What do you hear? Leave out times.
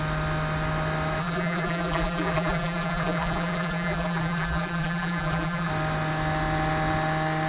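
Motor and propeller of a radio-controlled canard model plane running at a steady speed, heard close up from a camera on board: a constant high whine over a lower drone, with wind rumbling on the microphone.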